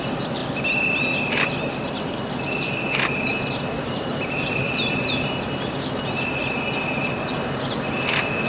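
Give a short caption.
Birds calling outdoors.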